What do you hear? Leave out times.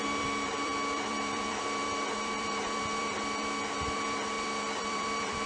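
Steady electrical hum and whine made of several fixed tones over a faint hiss. It holds at one level throughout, with no clicks or other events.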